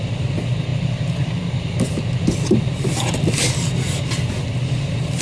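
Steady low mechanical hum in the room, with soft rustling and light taps as comic books and the cardboard shipping box are handled.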